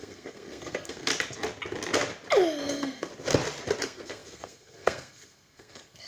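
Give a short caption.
Plastic packaging being handled: an irregular run of clicks, crinkles and light knocks.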